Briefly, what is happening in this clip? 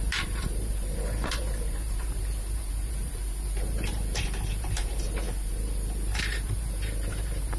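Cat foraging dry food from a Catit Senses Digger plastic puzzle feeder: scattered sharp clicks and taps as the kibble and the cat knock against the feeder's plastic tubes, about eight in all.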